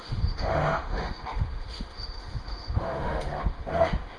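Dogs play-wrestling, with two bouts of growling, about half a second in and again about three seconds in, over scuffling and thumps of bodies on the floor.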